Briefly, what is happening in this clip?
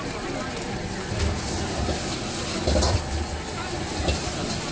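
Fried rice being stir-fried in a large steel wok with a metal ladle: a steady sizzle.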